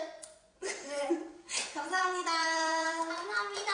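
A woman and young girls calling out together in high voices, a short call and then one long drawn-out call held at a steady pitch, with a sharp clap or two in between.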